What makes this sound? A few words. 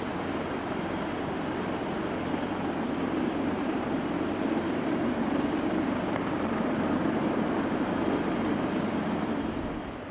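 jet engine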